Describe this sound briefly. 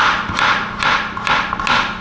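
Chef's knife cutting vegetables on an Epicurean composite cutting board: a few separate knocks while slicing lettuce.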